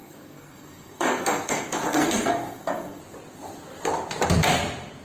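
A bathroom door being handled and shut: a quick run of clicks and knocks starts about a second in, then a heavier thump comes a little before the end.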